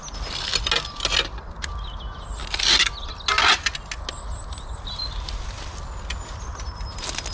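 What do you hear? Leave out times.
Dry cut stems and debris crunching and rustling underfoot and in the hands as loose pieces of board and fencing are dragged, pulled up and handled, with irregular scrapes and knocks.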